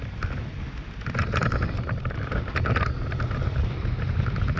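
Toyota Tacoma pickup driving over a bumpy dirt trail: a steady low rumble with wind buffeting the outside microphone. Clusters of knocks and rattles come about one and a half seconds in and again around three seconds in.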